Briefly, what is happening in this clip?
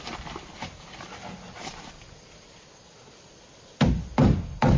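Hammer driving nails into wooden floorboards.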